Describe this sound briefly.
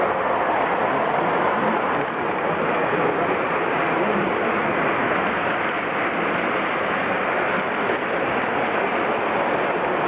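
O-scale model of a PKP SU46 diesel locomotive running along the layout track, with a steady, even running noise and no breaks, heard against the general hum of a busy hall.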